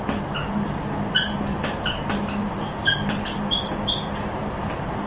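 Dry-erase marker squeaking faintly across a whiteboard in a run of short strokes as a word is written.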